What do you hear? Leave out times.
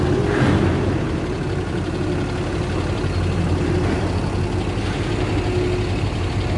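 Terminal tractor's diesel engine running steadily as it pulls a loaded container trailer past.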